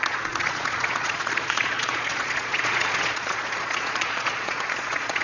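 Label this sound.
applause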